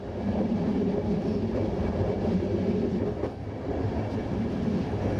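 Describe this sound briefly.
Diesel-hauled passenger train running steadily along the line: the GM-engined locomotive's engine drones on steady low tones while the wheels clatter over the track.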